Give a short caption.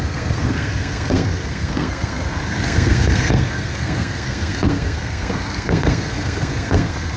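Aerial firework shells bursting.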